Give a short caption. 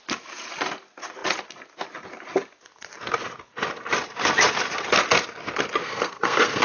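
Cardboard Gunpla model-kit box being handled and turned over by hand.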